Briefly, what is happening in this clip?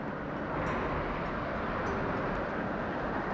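Steady rushing noise of wind and surf.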